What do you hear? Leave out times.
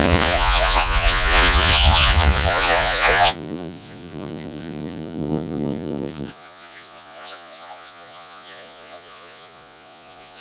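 River water rushing and trickling close to the microphone.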